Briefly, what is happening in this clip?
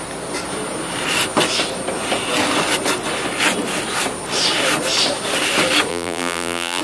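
A cloth being rubbed back and forth over the rusty metal burner plate of an electric hot plate, a scratchy wiping sound in repeated irregular strokes.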